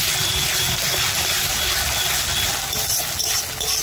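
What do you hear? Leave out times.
Ginger-garlic paste and fried onions sizzling in hot oil in a metal kadai, stirred with a metal spatula.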